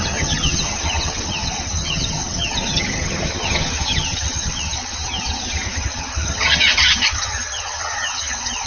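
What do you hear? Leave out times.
Wild birds calling.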